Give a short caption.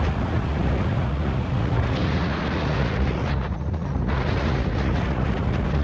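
Loud motorcycle ride: a 2014 Yamaha FZ-09's inline-three engine running under way, mostly buried under heavy wind buffeting on the camera microphone.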